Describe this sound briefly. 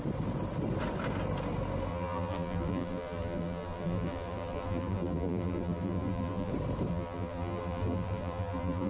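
Diesel engines of a farm tractor and a JCB backhoe loader running steadily side by side, a continuous low drone.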